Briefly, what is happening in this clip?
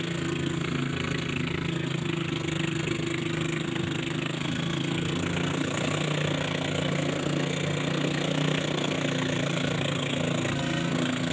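Boat engine running steadily while the boat is under way, its pitch shifting to a new steady level a couple of times.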